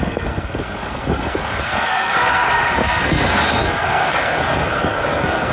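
Nissan SUV's engine working under load as it tows an off-road camper trailer up through deep snow, tyres churning the snow. A brief louder hiss about three seconds in.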